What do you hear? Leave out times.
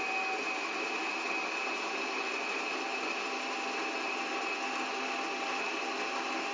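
The built-in coffee grinder of an Andrew James Premium bean-to-cup coffee maker grinding beans, a steady, a little bit noisy whirring with a high whine.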